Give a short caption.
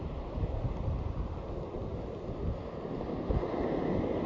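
Small sea waves breaking and washing up a sandy beach.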